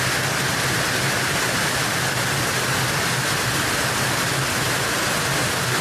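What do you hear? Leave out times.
Steady rushing of falling water from a waterfall into a canyon pool.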